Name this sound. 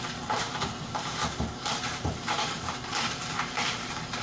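juicer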